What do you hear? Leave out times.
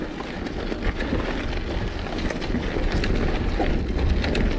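Mountain bike rolling along a dirt singletrack: tyres crunching over the trail with frequent sharp clicks and rattles from the bike, over a steady low rumble.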